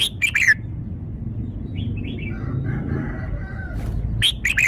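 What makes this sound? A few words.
bulbul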